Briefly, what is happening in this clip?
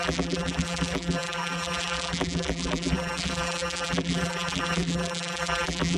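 Fireworks display: aerial shells bursting in a rapid, continuous string of sharp bangs over a steady crackling hiss.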